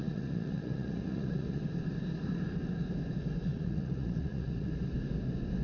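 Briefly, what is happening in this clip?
Falcon 9 rocket's nine Merlin 1D engines during liftoff and ascent.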